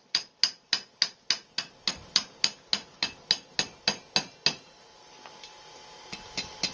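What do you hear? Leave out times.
A steady hum with a few metal clinks.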